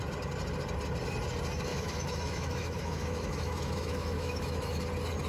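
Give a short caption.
Heavy diesel engine of a Shantui DH17C2 bulldozer running steadily under work.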